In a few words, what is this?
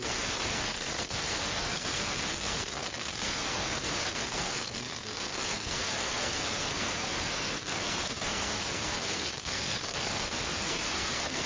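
static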